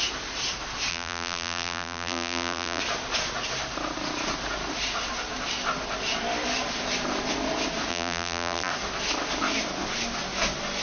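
A slicker brush raked through a cocker spaniel's curly coat in repeated short scratching strokes, about two a second. One sharp click about eight and a half seconds in.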